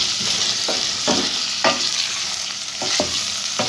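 Diced vegetables sizzling as they sauté in a stainless steel pot, with a steady hiss. A wooden spoon stirs them, scraping and knocking against the pot several times; the sharpest knock comes a little under two seconds in.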